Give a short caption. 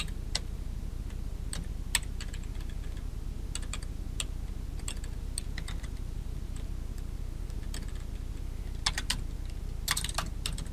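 Computer keyboard typing: scattered keystrokes in short irregular clusters, over a steady low hum.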